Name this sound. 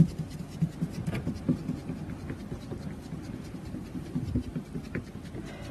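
sponge brush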